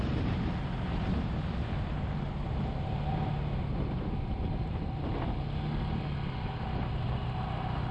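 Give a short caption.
Quad bike engine running under way, with wind rushing over the helmet-mounted microphone.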